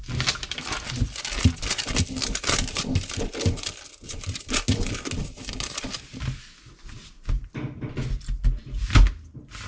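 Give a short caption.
Paper pages of a LEGO instruction booklet rustling and crinkling as they are handled and turned, with many quick clicks. Low thumps come and go.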